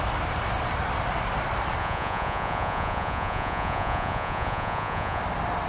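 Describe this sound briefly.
Airbus A319's twin jet engines at takeoff power, a steady rushing noise heard from a distance as the airliner rotates and lifts off the runway.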